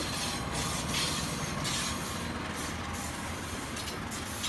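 KAI CC 206 diesel-electric locomotive passing close by, its engine running and its wheels rumbling on the rails, with a high rushing noise that swells and fades several times.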